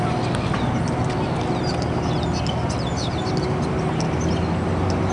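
Outdoor background noise with many short, high bird chirps and a few faint clicks, then one sharp knock near the end.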